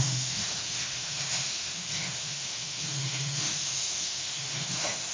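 Kitchen tap running steadily into a stainless-steel sink while dishes are rinsed under the stream, a constant hiss of water.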